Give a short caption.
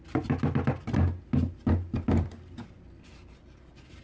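Cardboard egg flats rapidly tapped and shaken against a plastic bin to knock dubia roaches off.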